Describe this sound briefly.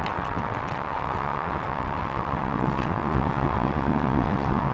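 Steady wind noise rumbling on the microphone, with a couple of faint knocks from a Welsh cob's hooves shifting on gravel as the horse stands at a horsebox ramp.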